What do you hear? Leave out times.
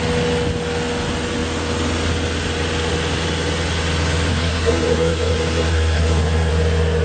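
Bobcat S220 skid steer's four-cylinder diesel engine running steadily.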